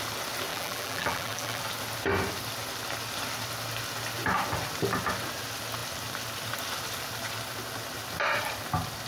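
Chicken tikka pieces sizzling in masala gravy in a frying pan, with a spatula stirring and knocking against the pan: a sharp knock about two seconds in, a few light clatters midway, and another sharp knock near the end.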